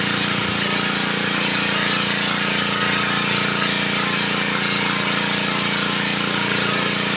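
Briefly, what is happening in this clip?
Pressure washer running steadily: an even small-engine drone under the hiss of the high-pressure water spray.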